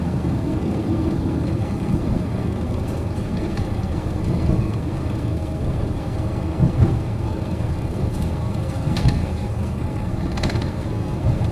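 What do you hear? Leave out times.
JR Hokkaido KiHa 40 diesel railcar's engine idling steadily while the railcar stands at the platform, with a few faint clicks over it.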